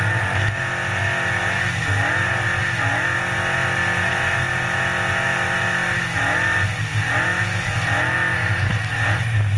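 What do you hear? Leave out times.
Racing powerboat's engine running hard at speed, heard from on board.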